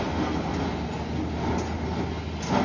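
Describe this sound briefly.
CASE crawler excavator working in broken rock: its diesel engine drones steadily under load, and a higher hum comes and goes. Over it the bucket scrapes and rocks knock and clatter at irregular moments.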